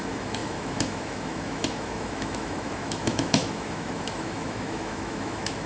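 Plastic LEGO pieces of a puzzle box clicking and tapping as they are handled and slid, in scattered single clicks with a quick run of four about three seconds in, the last of these the loudest, over a steady hiss.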